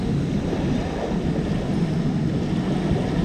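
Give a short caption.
Ocean surf washing onto a sandy beach, with wind buffeting the microphone: a steady, even rush of noise.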